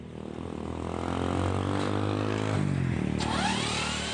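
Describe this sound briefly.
Engine of a homemade 4x4 plantation hauler.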